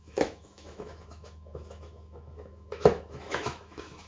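Handling noise from a cardboard accordion box: a sharp knock about half a second in, then a louder knock and a few rustling bumps about three seconds in.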